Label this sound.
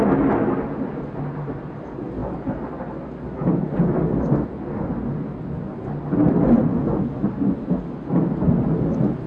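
thunder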